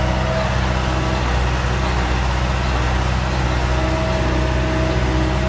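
Tractor engine running steadily under load, heard from inside the cab, as it pulls an Elibol small square baler working through meadow hay. A faint high whine comes and goes over the drone.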